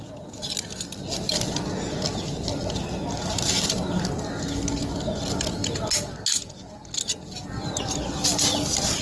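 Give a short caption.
Pruning shears snipping through the roots of a hoa mua (Melastoma) bonsai stock: sharp snips at irregular intervals, often two close together, with handling of the dry root mass between cuts.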